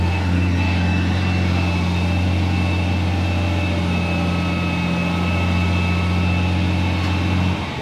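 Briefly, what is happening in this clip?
Linde reach stacker's diesel engine running steadily under load, with a thin high whine, as it lifts a 40-foot container on its spreader.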